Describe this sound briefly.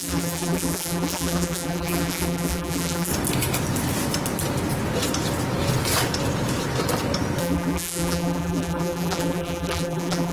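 Hands wrapping sellotape around joined electrical wires: irregular crackling of the tape with sharp little clicks and rustles of the plastic-covered wires being handled.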